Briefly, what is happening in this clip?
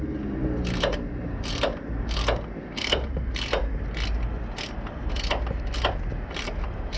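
Hand ratchet wrench clicking on the hood hinge bolts.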